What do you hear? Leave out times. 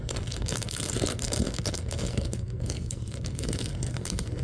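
Plastic ice cream bar wrapper being torn open and crinkled by hand.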